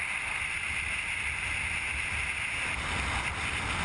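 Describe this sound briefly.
Loud, steady rush of freefall wind buffeting a skydiver's helmet-mounted camera microphone, with a low rumble under a hissing band.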